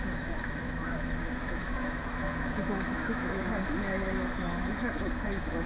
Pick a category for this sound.
Soundscapes > Nature